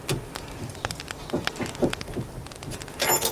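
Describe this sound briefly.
Brass Optimus Svea camping stove and its case being unpacked and handled on a wooden plank bench: irregular clicks, knocks and light metal clinks.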